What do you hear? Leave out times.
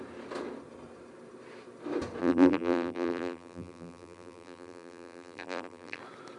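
Wooden trim strips and a metal speed square being handled on a wooden cabinet frame: a couple of light knocks.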